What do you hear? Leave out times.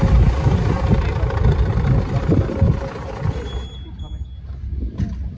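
Steady machine hum with a low rumble and scattered knocks, with brief voices over it.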